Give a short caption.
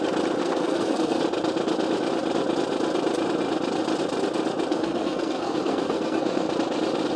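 Loud, steady engine noise, unchanging in pitch and level.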